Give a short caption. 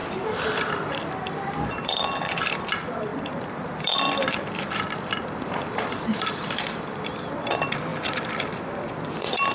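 Kitchenware clinking: scattered light clinks and knocks of utensils against dishes.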